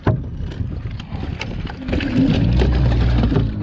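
Sharp knocks and handling clatter, then about halfway through a motor's steady low hum comes in, louder than the knocks.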